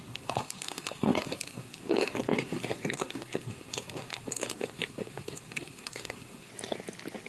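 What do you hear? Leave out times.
A person biting off and chewing a dry, porous chunk of edible clay: irregular crisp crunches and crackles throughout, with a few louder bites now and then.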